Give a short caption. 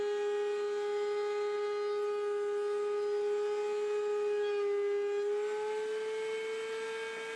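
Router in a router table running at full speed with a steady high whine, its bit cutting eastern red cedar spindles.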